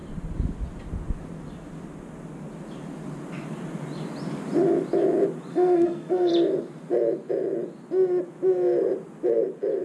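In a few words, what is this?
dove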